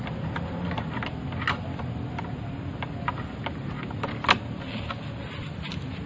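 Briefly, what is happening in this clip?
Bamboo poles knocking and rubbing against each other and the motorcycle carrier as a bundle is strapped on with rubber ties: scattered sharp clicks and knocks.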